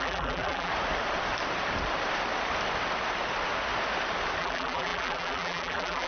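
Steady, even hissing noise with no rhythm, with a faint tick or two.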